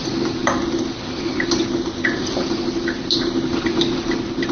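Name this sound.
water tap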